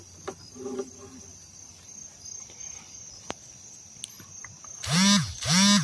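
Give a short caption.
Crickets chirping in a steady, high, even trill.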